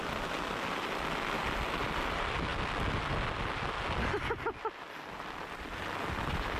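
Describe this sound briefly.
Heavy rain pouring steadily, a dense loud hiss.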